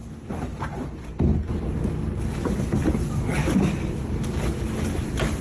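A sharp thump about one and a half seconds in, then soft rustling and shuffling with a few lighter knocks: a person shifting and swinging his legs about in an upholstered armchair.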